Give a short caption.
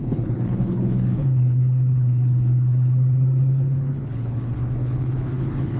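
Dodge Charger's HEMI V8 on headers and straight pipes, heard from inside the cabin: a deep, steady exhaust rumble at low speed.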